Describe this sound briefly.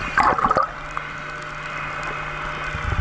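Water heard through an underwater camera: gurgling and sloshing, with irregular bursts of bubbles over a steady low hum that comes and goes.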